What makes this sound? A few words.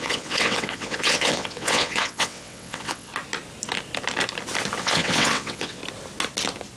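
makeup bag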